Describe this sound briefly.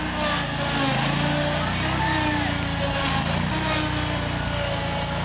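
Riding lawnmower engine running continuously, its pitch wavering as the mower is driven, with indistinct voices of onlookers over it.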